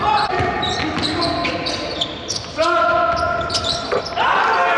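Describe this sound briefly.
Live basketball court sound in a near-empty hall: the ball bouncing on the hardwood floor, sneakers squeaking, and players calling out to each other.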